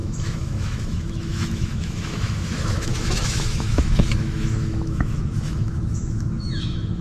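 Low steady rumble of a distant engine with a faint hum throughout. About two and a half to three and a half seconds in, a swell of rustling with a soft knock as a compound bow is shifted in hand.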